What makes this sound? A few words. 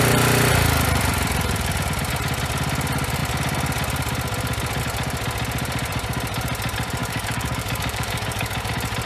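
tiller engine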